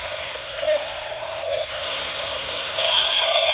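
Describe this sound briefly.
Small electric gear motors of a radio-controlled model excavator and bulldozer whining as they work, the whine cutting out and restarting several times, with brief rising and falling pitch glides.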